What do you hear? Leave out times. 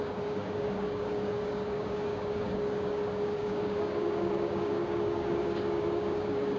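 Steady machine hum with one held tone, over an even rushing noise of sand and water flowing during barge sand unloading.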